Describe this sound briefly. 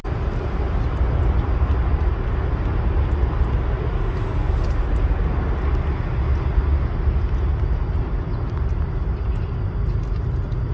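Steady low outdoor rumble, with a few faint clicks now and then.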